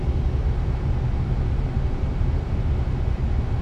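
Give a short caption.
Steady flight-deck noise of an Airbus A320 descending on approach: a deep rumble with a rushing hiss over it and a faint steady hum.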